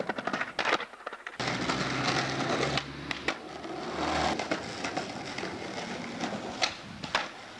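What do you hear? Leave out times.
Skateboard rolling on hard ground, with repeated sharp clacks and impacts of the board.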